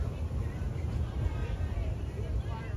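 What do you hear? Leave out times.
Narrow-gauge steam locomotive, a 1907 Baldwin, running with a steady low rumble.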